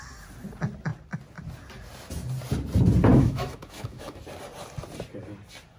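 Loudspeaker packaging being handled: scattered knocks and clicks with cardboard and plastic rustling, and one louder rustling thump a little past halfway.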